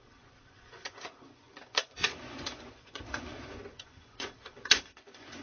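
Thin PE plastic release film rustling and crinkling as it is handled and peeled off freshly laminated fiberglass, with scattered sharp clicks and knocks from handling the bow-thruster motor bracket. The sounds start about half a second in, and the rustling grows denser near the end.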